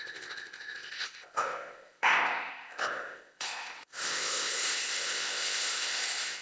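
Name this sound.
cordless drill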